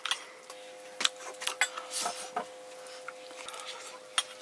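Metal spoon clicking and scraping against a metal bowl while eating, a string of sharp irregular clinks over a faint steady hum.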